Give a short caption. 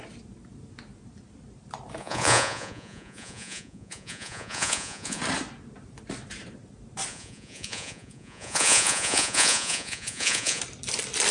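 Waxed paper food liners and a paper takeout bag rustling and crinkling in bursts as takeout food and packaging are handled.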